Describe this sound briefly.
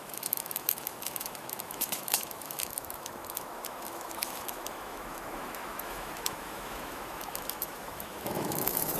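A smouldering dry-grass tinder bundle with char cloth crackling sharply as it is blown on in long breaths.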